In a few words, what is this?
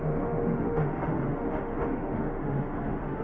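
train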